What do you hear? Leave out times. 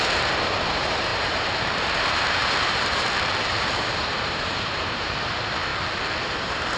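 RS-25 liquid-hydrogen/liquid-oxygen rocket engine firing steadily during a long-duration hot-fire test.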